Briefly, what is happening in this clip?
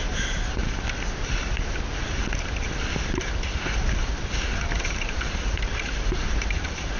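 Wind rumbling on the microphone while moving down a snow slope.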